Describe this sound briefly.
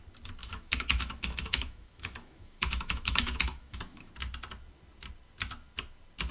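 Typing on a computer keyboard.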